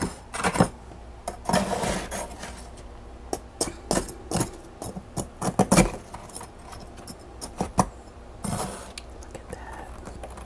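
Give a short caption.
Freezer frost crunching and crackling in short, irregular crunches.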